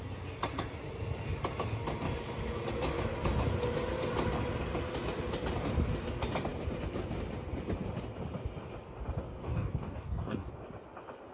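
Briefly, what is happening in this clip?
JR 115 series electric train approaching and passing close by, its wheels clacking over the rail joints.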